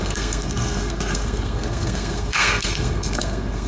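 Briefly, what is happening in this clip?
Light clicks and handling noises from a plastic milk bottle and its screw cap.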